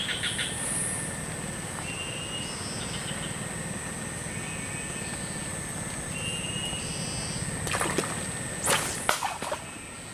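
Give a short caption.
Forest ambience: a steady high-pitched insect drone.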